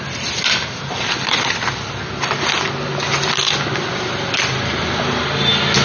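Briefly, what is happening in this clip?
Clothes and their card tags being handled: a series of about eight short, irregular rustles and crinkles.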